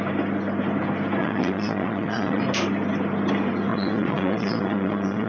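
Samsung eco bubble WW90J5456FX front-loading washing machine washing on its Daily Wash programme: a steady motor hum under the sloshing of soapy water in the turning drum. A few faint clicks, with one sharper click about two and a half seconds in.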